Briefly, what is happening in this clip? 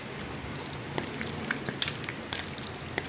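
Raw beef pieces being squished and turned by hand in a wet marinade of spices, yogurt and oil in a steel bowl: faint, scattered wet squelches and small clicks.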